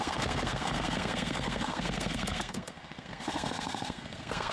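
Airsoft electric guns firing full-auto: a rapid, even clatter of shots in three bursts, broken by short pauses about three and four seconds in.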